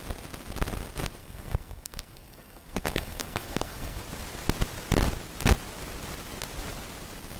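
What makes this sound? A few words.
clicks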